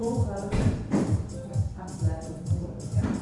gelsenkirchen-horst, markenstrasse - zum engel